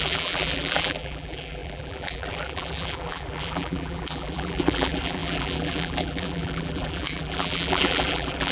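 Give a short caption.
Camping gear being packed onto a backpack.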